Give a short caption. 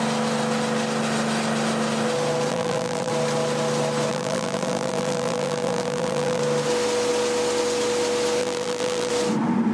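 An engine running steadily, its tone shifting in pitch and level several times.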